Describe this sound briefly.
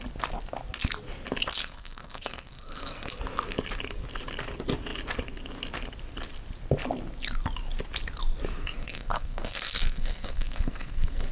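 Close-miked chewing of cheesy pizza: irregular crunchy bites and wet mouth clicks picked up by a lavalier microphone held right at the mouth.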